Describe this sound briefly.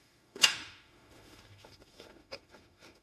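Metal hand tools clicking and clinking while a fuel injector hold-down bolt is tightened.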